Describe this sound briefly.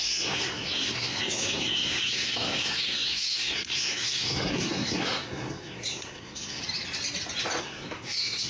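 A flock of budgerigars chattering and chirping together in a dense, continuous din of many small high calls.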